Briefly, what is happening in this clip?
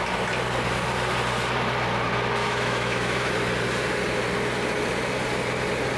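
John Deere 250 skid steer's diesel engine running steadily as the machine drives and works its loader bucket.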